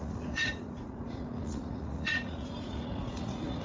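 Kitchen knife knocking sharply on a cutting board twice, about a second and a half apart, while garlic is being crushed and cut, over a faint steady hum.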